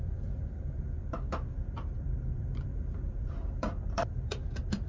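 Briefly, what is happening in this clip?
Scattered sharp metal clinks of a spoon against a tin canister and a stainless steel kettle and its lid.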